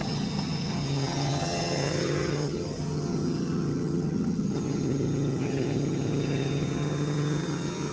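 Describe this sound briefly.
IMR 190cc pit bike's single-cylinder four-stroke engine under hard riding, its revs climbing and dropping again and again as it shifts through the gears and slows for corners.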